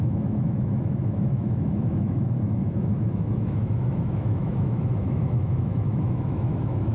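Jet airliner cabin noise in cruise flight: a steady low roar of the engines and the air rushing past the fuselage.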